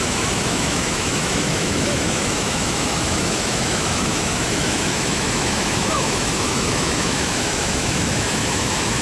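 Large waterfall plunging onto rocks and a pool: a loud, steady rush of falling water.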